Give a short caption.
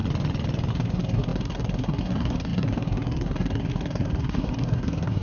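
Motorized outrigger boat's engine running at a steady drone, with the rush of choppy water around the hull.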